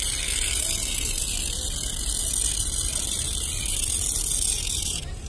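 Carpex tyre repair aerosol hissing steadily as it sprays sealant foam out through its hose, cutting off shortly before the end.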